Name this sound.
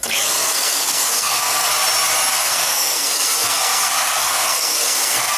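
vacuum cleaner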